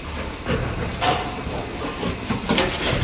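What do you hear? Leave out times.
Sun bears panting and sniffing at close quarters, with scuffs, scrapes and claw clicks on a concrete floor over a steady hiss.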